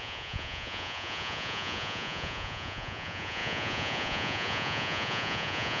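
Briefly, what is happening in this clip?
Waves breaking and washing up the beach.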